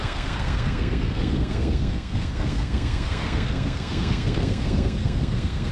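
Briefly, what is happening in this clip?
Strong wind buffeting the microphone over the steady rush of water along the hulls of a Hobie 16 catamaran under sail.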